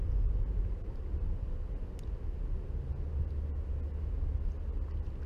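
Low, steady outdoor rumble with a faint hiss over it, and a single faint tick about two seconds in.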